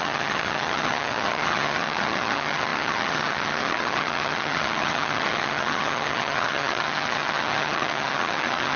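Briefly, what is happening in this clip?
Steady rushing of the Krimml Waterfalls, a high waterfall plunging over rock.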